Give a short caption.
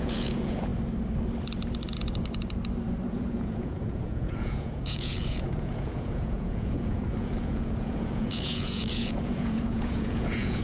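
Jet ski engine running steadily under a broad rush of wind and water noise.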